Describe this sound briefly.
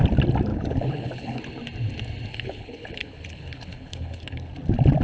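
Scuba regulator breathing underwater.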